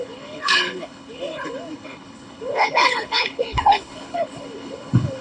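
Children's voices calling and shouting at play, high-pitched and in short bursts, with a sharp click about half a second in and two dull thumps later on.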